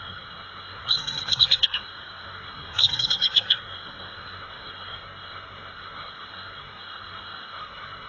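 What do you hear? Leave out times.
Bald eagle calling.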